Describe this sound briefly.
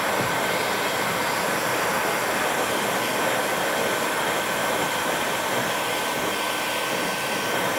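Heat gun blowing hot air steadily.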